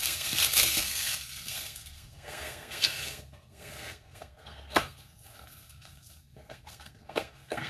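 Diamond painting kit box and its packaging handled on a wooden table: rustling of the packaging at first, then scattered light taps and knocks of cardboard on the tabletop, the sharpest about four and a half seconds in.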